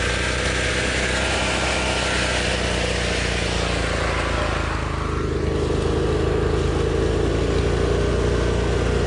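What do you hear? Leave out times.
Modified off-road lawn tractor's small engine running steadily, its speed wavering slightly up and down.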